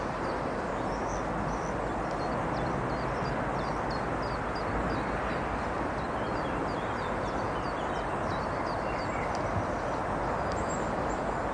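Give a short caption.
Steady outdoor background noise with small birds chirping faintly and repeatedly over it.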